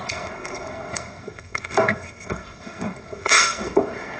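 A few faint metal clicks and taps as a pick and fingers work the throttle cable end free from an ATV carburetor. The sharpest click comes about three and a half seconds in.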